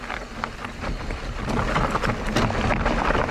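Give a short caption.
Mondraker Crafty Carbon electric mountain bike riding over a rough trail.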